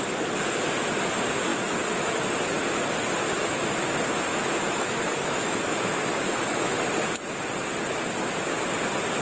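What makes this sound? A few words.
stream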